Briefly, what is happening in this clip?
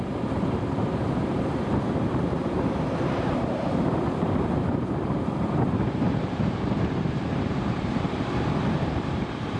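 Daelim Citi 100 small motorcycle being ridden, its engine running steadily under heavy wind noise on the microphone.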